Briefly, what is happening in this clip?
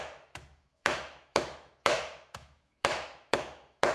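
Wet papermaking fibre beaten with wooden sticks on a stone counter.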